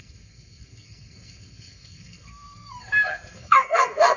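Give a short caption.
Pit bull terrier barking.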